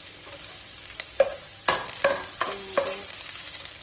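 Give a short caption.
Chopped onions frying in hot oil in an aluminium kadai, a steady sizzle.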